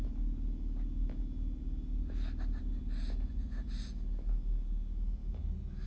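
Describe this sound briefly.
A low steady drone.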